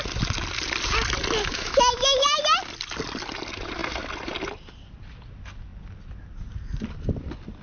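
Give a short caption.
Water from a push-button playground water tap falls in a thin stream and splashes onto a rock and the ground.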